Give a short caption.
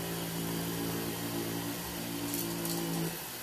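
Dyson V15 Detect cordless stick vacuum running at high suction with its brush-bar cleaner head, pushed forward and back across a rug.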